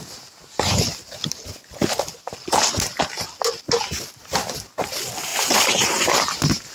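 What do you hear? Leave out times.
A hiker's footsteps on a mountain trail, an irregular run of steps with rustling from the handheld camera.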